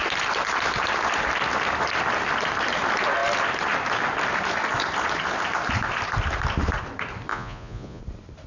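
Audience applauding: a dense patter of hand claps that thins out to a few last separate claps and stops about six and a half to seven and a half seconds in.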